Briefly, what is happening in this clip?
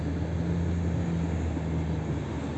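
Red double-deck Aeroexpress electric train, an ESh2 Stadler KISS, running past: a steady rumble of wheels on rails.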